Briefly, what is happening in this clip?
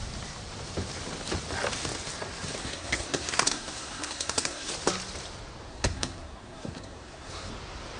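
Scattered clicks, clunks and rattles of metal hardware being handled at the base of a small wooden camper trailer, in uneven clusters over a low steady background.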